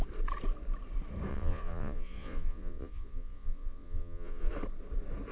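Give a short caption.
Shallow water sloshing and lapping against a camera held at the water's surface, with wind rumbling on the microphone.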